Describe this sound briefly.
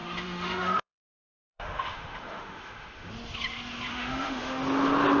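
Nissan GT-R's 3.8-litre twin-turbo V6 running hard on a race track.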